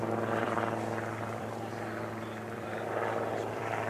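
A steady, low-pitched mechanical drone with a ladder of overtones, like a motor running continuously.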